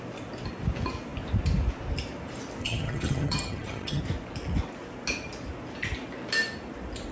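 Spoons clinking and scraping against bowls of cold soup: a scatter of separate short clinks, often a second or less apart, with soft eating sounds between them.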